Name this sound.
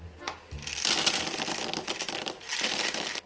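parchment paper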